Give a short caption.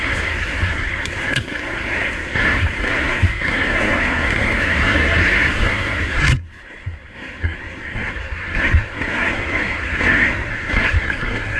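Dirt bike engine running under way on a trail.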